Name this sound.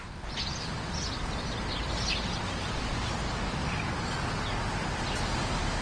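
car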